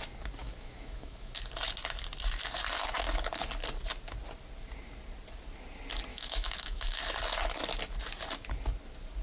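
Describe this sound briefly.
Foil wrappers of Topps Gold Label baseball card packs being torn open and crinkled by hand.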